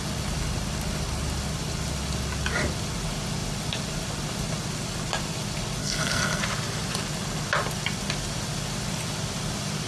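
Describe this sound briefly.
Hot oil sizzling steadily in a frying pan as spoonfuls of rice-and-cheese batter fry into small patties.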